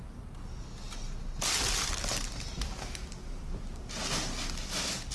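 Plastic model-kit sprues and their plastic bags being handled and set aside: a crinkly rustle and clatter about one and a half seconds in, and a longer one from about four seconds.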